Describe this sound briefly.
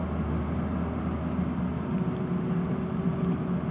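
Tata Hitachi crawler excavator's diesel engine running steadily while the machine digs, with a faint higher whine that comes and goes.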